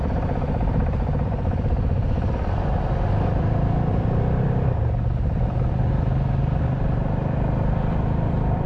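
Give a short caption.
Honda CRF450RL's single-cylinder four-stroke engine running at low road speed, heard from the riding bike.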